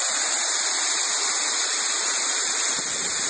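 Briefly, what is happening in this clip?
Waterfall: water pouring and splashing down rock slabs close to the microphone, a steady, loud rush.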